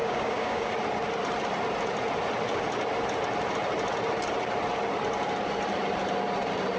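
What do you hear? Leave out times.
M35A2 2½-ton army truck driving, heard from inside the cab: its multifuel diesel engine and drivetrain make a loud, steady drone with a few whining tones held throughout.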